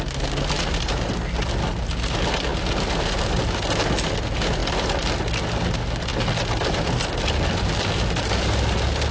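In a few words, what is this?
rain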